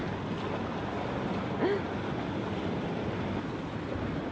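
Steady rush of wind and water around a sailboat under way, with two brief faint sounds, one near the start and one about two seconds in.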